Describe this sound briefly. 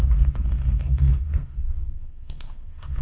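Typing on a computer keyboard: a run of irregular light key clicks over a low steady hum.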